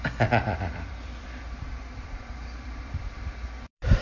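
A short bit of voice, then a steady low room hum. Near the end, after an abrupt cut, the thudding footfalls of someone running on pavement start.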